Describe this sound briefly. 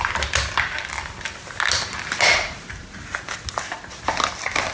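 Beagle nosing, pawing and chewing a hard red plastic toy on a hardwood floor: irregular clacks and knocks of plastic against wood and teeth, with several sharper knocks scattered through.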